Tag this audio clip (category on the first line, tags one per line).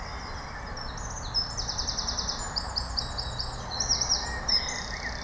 Soundscapes > Nature
raspberry-pi
meadow
alice-holt-forest
phenological-recording
field-recording
nature
soundscape
natural-soundscape